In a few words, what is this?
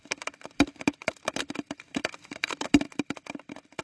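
water drops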